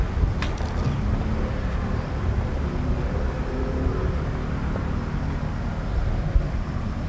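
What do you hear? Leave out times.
Outdoor ambience: a steady low rumble, with faint, indistinct voices at times.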